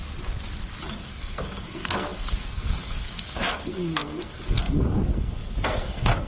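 Split duck heads sizzling on the grates of a barbecue grill, with metal tongs clicking and scraping against the grate as the pieces are turned.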